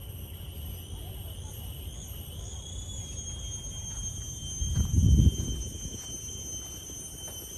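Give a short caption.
Steady, high-pitched drone of insects in tropical woodland, several shrill tones held without a break.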